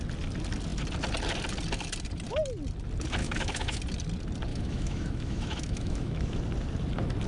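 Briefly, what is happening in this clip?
Mountain bike ridden over rough ground off the trail.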